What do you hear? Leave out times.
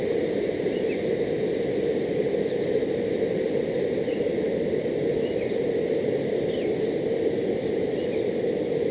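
Floodwater of a river over its banks rushing in a steady, even roar.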